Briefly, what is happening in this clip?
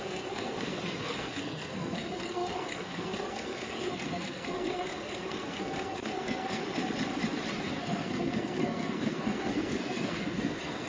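Wood lathe running steadily while a turning tool cuts the spinning wood: the motor's wavering drone sits under a continuous scraping, grainy cutting noise.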